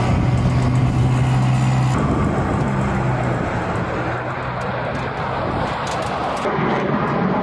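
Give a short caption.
Steady drone of running machinery on a military jet flight line, a low hum with faint whines above it, that changes abruptly several times as shots cut, with scattered clicks and knocks of flight gear and equipment being handled.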